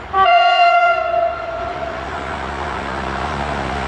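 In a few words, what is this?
rail draisine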